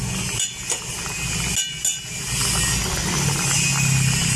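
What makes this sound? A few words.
spoon and pot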